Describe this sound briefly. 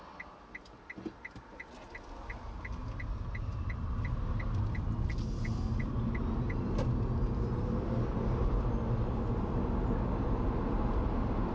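Car cabin noise while driving.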